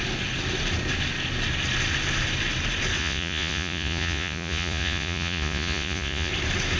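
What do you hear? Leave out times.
Wind rushing over a helmet-mounted camera on a sport motorcycle riding at road speed, with the bike's engine running underneath, steady throughout.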